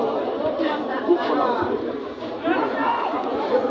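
Overlapping chatter of several people talking and calling out at once, no single voice standing out.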